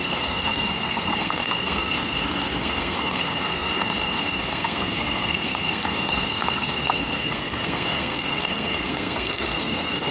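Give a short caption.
Night insects calling, faint and continuous: a fast, even pulsing high chirp over a steady high-pitched trill, like a chorus of crickets.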